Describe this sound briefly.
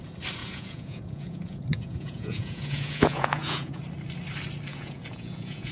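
Paper burger wrapper rustling and crinkling as it is handled and folded back, with a few sharper crackles.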